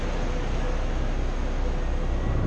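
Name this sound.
bus engine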